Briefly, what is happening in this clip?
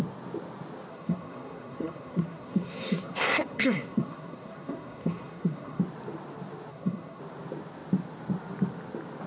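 Small wavelets knocking irregularly against the hull of a small motorboat.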